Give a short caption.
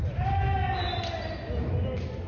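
Indoor volleyball game: a few sharp ball hits ring out in a large gym, with players' voices calling out between them.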